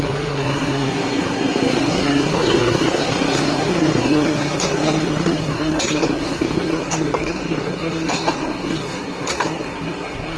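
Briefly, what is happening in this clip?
Metal digging tool striking hard, stony soil as a foundation trench is dug by hand.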